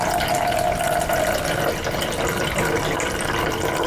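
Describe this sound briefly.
Water poured from a stainless steel thermal jug into the plastic water tank of a Melitta Look Therm Timer filter coffee machine, after a few light clicks and knocks of handling.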